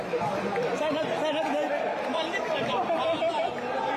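Spectators chattering, many voices talking over one another in a large indoor hall.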